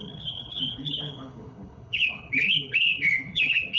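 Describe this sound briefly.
Caged red-billed leiothrix (Pekin robin) singing energetically.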